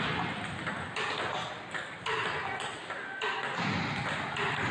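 Table tennis balls clicking off paddles and bouncing on the table during a multiball topspin drill, with a ball fed and driven back about once a second.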